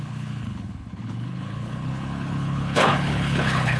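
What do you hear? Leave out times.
ATV engine running and pulling under throttle as the quad is driven up onto a wooden trailer deck, growing louder as it comes.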